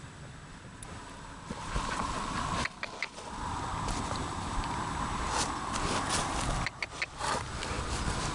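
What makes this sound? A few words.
engine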